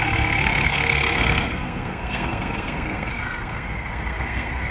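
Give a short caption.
Mukbang eating sounds: a man chewing and slurping sauce-coated octopus and seafood, with wet clicks and smacks, over a steady low rumble.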